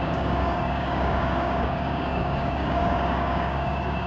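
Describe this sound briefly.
Tractor engine running steadily while it hauls and backs a dump trailer loaded with silage.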